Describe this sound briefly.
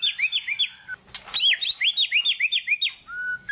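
White-rumped shama (murai batu) singing loudly: a fast, varied run of chirps, whistles and trills broken by sharp clicking notes, going on almost without pause.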